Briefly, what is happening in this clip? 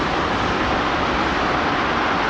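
Loud, continuous roar of a jet airliner crashing into a skyscraper and the fireball exploding.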